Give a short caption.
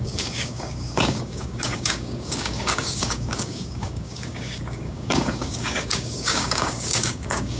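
Trading cards being handled: faint, scattered flicks and taps as cards are picked up, slid and set down on a tabletop mat.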